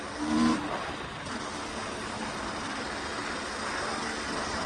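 KTM 300 EXC single-cylinder two-stroke dirt bike engine running under way, with a brief louder rev about half a second in. A steady rush of riding noise lies under the engine the whole time.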